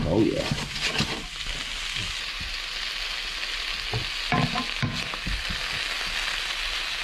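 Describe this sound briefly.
Chopped peppers, onions and lobster meat sizzling in a hot non-stick frying pan, with a few sharp knocks as the pan is tossed and stirred.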